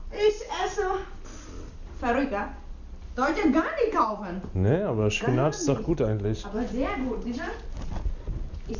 Spinat an der Brückenstr
Spinat leider keine
Berlin, Germany, 6 February 2010